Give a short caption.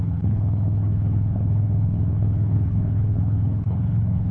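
Harley-Davidson Dyna Low Rider S V-twin engine running at speed as the bike rides along the freeway.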